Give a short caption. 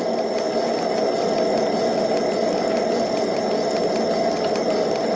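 MN-80 lathe running under a thread-cutting job on a steel tube: a loud, steady machine run with a constant high whine.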